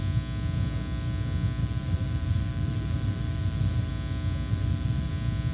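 Steady electrical mains hum and buzz, a set of unchanging tones over a low rumble.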